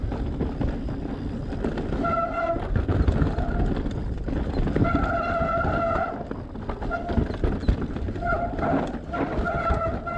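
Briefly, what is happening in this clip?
Mountain bike descending a dirt singletrack: tyres rolling and skidding over packed dirt and roots, with the bike rattling over bumps.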